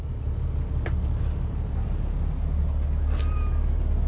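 Steady low drone of a diesel pusher motorhome's engine and generator both running, heard from inside the coach. A faint click comes about a second in, and a brief thin squeak a little past three seconds.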